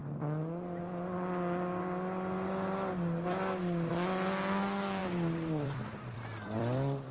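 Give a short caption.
Rally car engine running hard on a gravel stage.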